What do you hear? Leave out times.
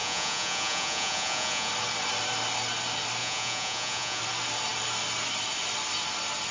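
Vertical band sawmill blade cutting lengthwise through a squared timber on the log carriage: a loud, steady sawing noise that dips briefly in loudness a couple of times.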